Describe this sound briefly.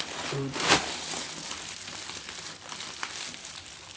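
Thin plastic carrier bags crinkling and rustling as hands untie and pull open a polythene-wrapped package.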